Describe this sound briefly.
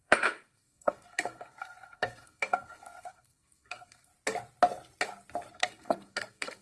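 Wooden spatula stirring cashew pieces in hot ghee in a ceramic-coated frying pan.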